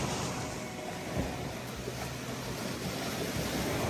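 Waves on a large freshwater lake breaking and washing over a rocky shore, a steady rushing surf with small surges. Wind is heard with it.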